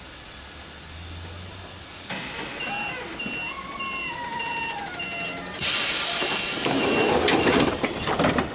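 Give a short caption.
PolRegio EN57 electric multiple unit standing before departure: a steady hiss of air.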